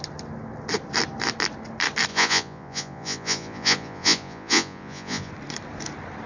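A serrated blade sawing at the plastic cap of a Coke bottle: about fifteen short, sharp scraping strokes in quick uneven runs over about four seconds, starting about half a second in.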